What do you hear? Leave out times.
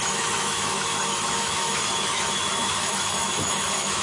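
Tilt-head stand mixer motor running steadily, whipping meringue while it cools.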